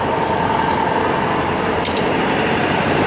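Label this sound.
wood stove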